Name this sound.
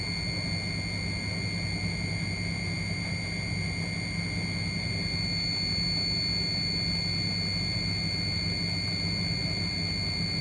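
motor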